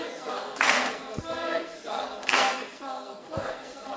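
A large crowd singing a chant together. A loud noisy burst breaks in about every one and a half seconds, twice in all.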